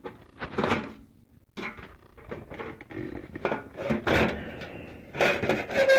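Handling noise on a stereo receiver's sheet-metal case: scattered light clicks, rubs and scrapes. It is loudest near the end, where a scrape with a brief metallic ring comes as the top cover is lifted off.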